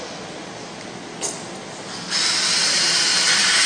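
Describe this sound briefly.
Cordless drill drilling into a tube clamped in a vise.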